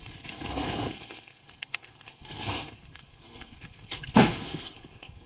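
A large sheet of board being handled and dumped into a steel builder's skip: scraping and shuffling noises, then one loud bang about four seconds in as it drops into the skip.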